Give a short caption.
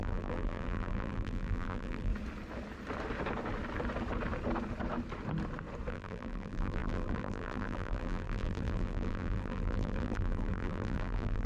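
Mountain bike riding fast down a dry dirt trail: knobby tyres crunching and skidding over loose dirt and gravel, with frequent clicks, rattles and knocks from the bike over bumps, over a steady low rumble of wind on the microphone.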